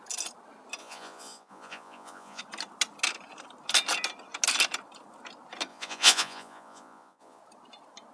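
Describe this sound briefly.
Socket ratchet clicking in quick runs as bolts are turned, with scattered sharp metal clicks and knocks from parts being handled, over a steady background noise.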